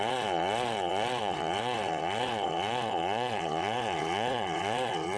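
Large two-stroke chainsaw running at full throttle, ripping lengthwise through a matoa log. Its engine pitch rises and falls in a steady rhythm as the bar is worked along the cut.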